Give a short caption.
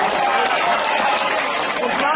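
Football crowd and players cheering and shouting just after a goal.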